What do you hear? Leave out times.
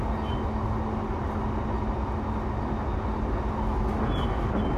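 Inside a Sotetsu 12000 series electric train running between stations: a steady rumble of wheels on rail with a steady low hum, and a few sharp clicks.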